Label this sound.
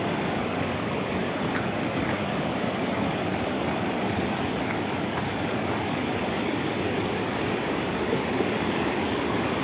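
river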